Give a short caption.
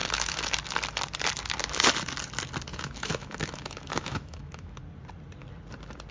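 Foil snack pouch crinkling and tearing as hands pull its crimped seal apart.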